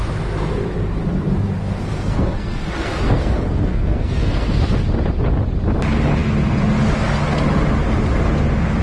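Bay boat's outboard engine running under way at speed through rough chop, with water rushing and slapping at the hull and wind buffeting the microphone. The engine note shifts suddenly about two-thirds of the way in.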